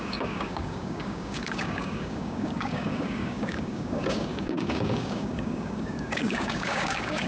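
Water sloshing and splashing as a barramundi is held in the river beside a boat and released, with a few sharp knocks scattered through it and a burst of splashing near the end.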